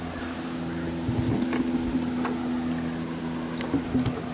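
A motor's steady low hum, with a few light footsteps on a dry dirt path strewn with leaves.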